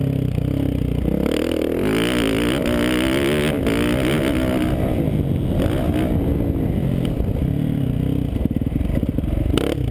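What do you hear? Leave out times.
Motocross bike engine heard from a helmet camera at racing speed, its pitch climbing and dropping again and again as it accelerates and shifts around a dirt track. Several bursts of rushing noise from wind on the camera come and go over the engine.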